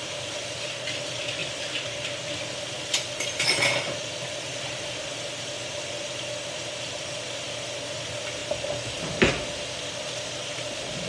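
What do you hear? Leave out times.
Dishes and utensils clinking and knocking now and then over a steady low hum.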